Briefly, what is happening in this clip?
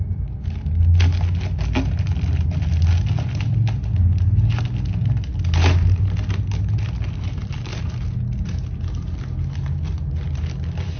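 Crinkly packaging wrap being pulled and unfolded by hand.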